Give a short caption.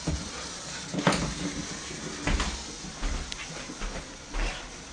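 Small motorized robot mouse toy running over a hardwood floor with a steady rattling whir.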